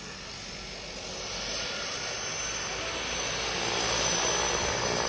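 Small turboprop airplane running its engines at take-off power on its take-off roll, the engine and propeller noise growing steadily louder as it approaches.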